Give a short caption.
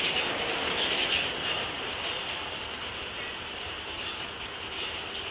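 A large steam-driven circular saw blade ripping through an elm log with a loud, hissing whine.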